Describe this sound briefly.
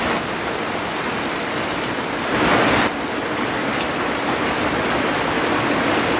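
Heavy rain pouring down steadily.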